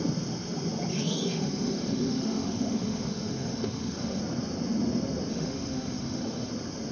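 Steady low rumble with a constant high hiss, and one short chirping bird call about half a second in.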